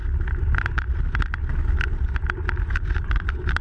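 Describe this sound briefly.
A bicycle riding over a snow-covered road: a steady rumble of tyres and wind on the microphone, with frequent sharp clicks and knocks from bumps.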